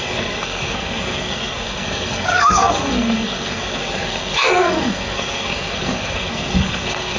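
Three-week-old golden retriever puppy giving two cries while play-wrestling with its littermates, each starting high and sliding sharply down in pitch, about two seconds apart.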